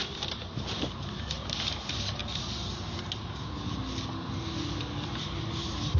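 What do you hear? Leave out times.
Automatic car wash heard from inside the car: water spray and spinning cloth brushes pattering and slapping against the body and windows, swelling louder several times.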